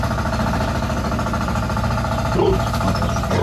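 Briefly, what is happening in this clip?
Piglets in a pen giving four short squealing grunts as they are handled and caught, over a steady machine-like hum.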